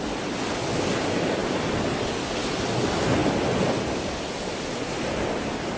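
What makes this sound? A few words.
ocean surf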